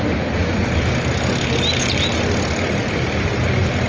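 A bicycle coasting up with its freewheel buzzing faintly, over a steady low rumble. There is a short high chirp about two seconds in.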